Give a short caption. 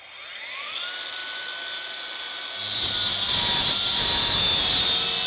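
Cheap cordless angle grinder fitted with a toothed saw blade, run on its high setting, spinning up with a rising whine.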